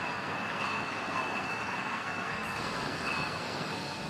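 Glass returnable-bottle filling line running: a steady machine noise with a thin high whine over it.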